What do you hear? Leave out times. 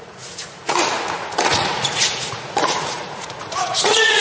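Tennis ball struck hard by rackets.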